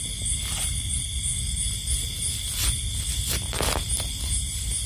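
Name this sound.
insects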